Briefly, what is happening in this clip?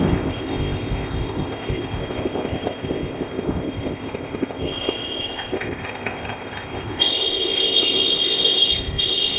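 Steady rumble of a two-wheeler riding through city traffic, engine and wind noise.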